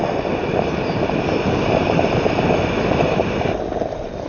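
Jetboil Zip gas canister stove burning with a steady hiss under a cup of water at a rolling boil, which crackles and pops. About three-quarters of the way through, the gas is turned off and the burner hiss cuts out suddenly, leaving the bubbling to die down.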